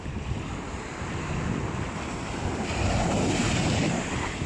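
Small shore waves breaking and washing over sand, with one wave breaking louder about three seconds in.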